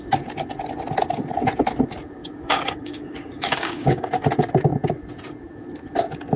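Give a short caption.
Irregular clicks, taps and light rattles of hands assembling a small combat-robot chassis: tucking wires into the plastic body and fitting its aluminum top plate and screws.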